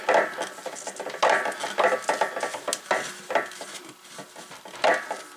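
Irregular clicks, knocks and scrapes of a PVC pipe fitting being fed through the hole in a well pressure tank's plastic base and worked onto the tank's threaded connection.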